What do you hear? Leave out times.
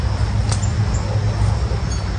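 Steady chorus of crickets and other insects over a continuous low rumble.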